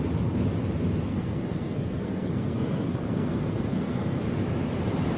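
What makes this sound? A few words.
ocean surf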